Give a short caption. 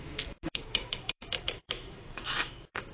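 Steel spoon scraping and clicking against a stone bowl as sliced shallots are mixed and pressed into chili powder.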